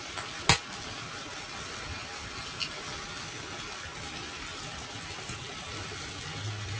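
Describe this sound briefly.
Tomato sauce sizzling steadily in a frying pan, with a few sharp knocks and clinks as an egg is cracked in and a wooden spatula and eggshell are set in a steel bowl.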